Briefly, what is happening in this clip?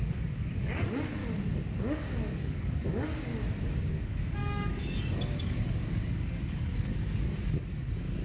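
A large group of motorcycles and scooters riding past at low speed: a dense rumble of many engines, with individual bikes revving up and easing off again and again.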